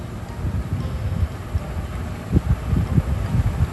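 Gas stove burner flame rumbling low and steady under a covered cast-iron pan, with a few soft knocks about two and a half seconds in.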